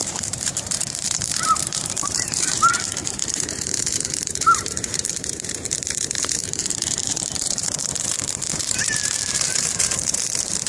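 Brush pile of oak branches burning, with constant irregular crackling and popping. A few short bird chirps sound over it.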